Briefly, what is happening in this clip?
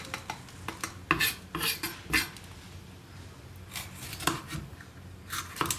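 Chef's knife cutting pointed red peppers into rings on a wooden board: a string of separate sharp chops.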